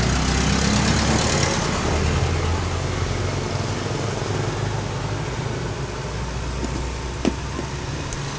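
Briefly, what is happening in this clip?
Hair dryers mounted in a homemade flash dryer box running.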